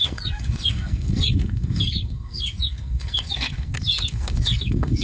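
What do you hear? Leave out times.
Chickens calling.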